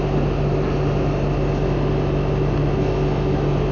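Steady background hum, with a few constant tones over a faint hiss and no change in level.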